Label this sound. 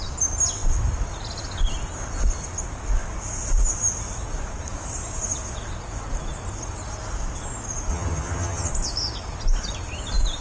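footsteps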